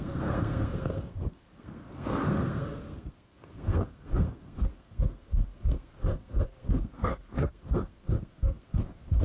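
Hands rubbing against a furry microphone windscreen, then patting it in a steady rhythm of about three soft thumps a second from about three and a half seconds in.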